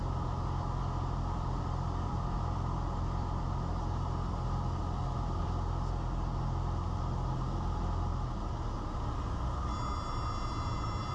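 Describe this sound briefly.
Cessna 172's engine and propeller running steadily in the cockpit on final approach.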